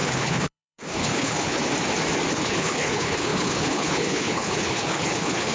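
Many rapier looms running together in a weaving shed, making a dense, steady mechanical din. The sound cuts out completely for a split second about half a second in.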